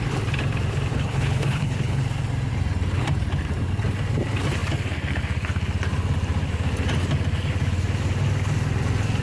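A motorcycle engine running steadily as it rides along, a constant low drone with a few faint clicks over it.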